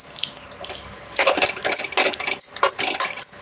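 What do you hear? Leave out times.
Steel ladle stirring thick, soft-cooked rice in an aluminium pressure cooker, clinking and scraping against the pot in irregular strokes.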